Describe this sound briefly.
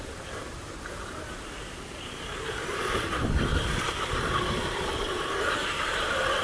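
Electric whine of an HPI Apache C1 Flux 1/8-scale RC desert buggy's brushless Alphastar Flux motor, mixed with tyre noise as the buggy drives around.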